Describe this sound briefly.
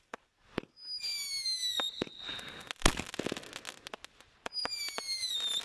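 Aerial firework cake firing its shells with high whistles that fall in pitch and sharp bangs, mixed with blasts from a Benelli M4 12-gauge semi-automatic shotgun firing birdshot.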